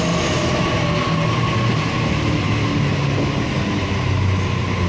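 Sydney Trains Waratah Series 2 electric double-deck train coming to a stop at the platform, with a steady low rumble and a faint traction-motor whine that eases slightly lower as it slows.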